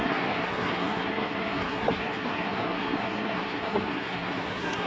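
Steady hiss and wash of surf breaking on a beach, with two brief sharp sounds about two seconds apart.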